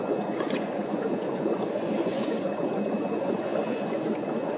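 Steady rush and bubbling of water from a Sunsun HBL hang-on canister filter running and pumping water normally.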